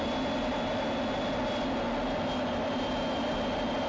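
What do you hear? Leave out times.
Steady jet aircraft noise in flight: a constant rushing drone of engine and airflow, with a thin, steady high whine above it.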